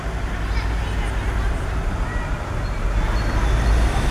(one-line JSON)
{"title": "Hulksbrug, Angstel, Abcoude, Netherlands - A local corner", "date": "2018-07-03 10:05:00", "description": "Recorded with two DPA 4061's as a binaural setup/format. Traffic passing a small bridge.", "latitude": "52.27", "longitude": "4.97", "altitude": "2", "timezone": "Europe/Amsterdam"}